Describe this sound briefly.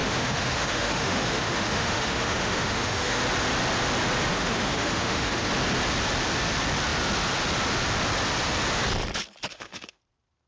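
Loud, steady wind rush with a faint motor whine, heard through the wing-mounted keychain camera's microphone on an 800 mm foam T-28 RC plane in flight.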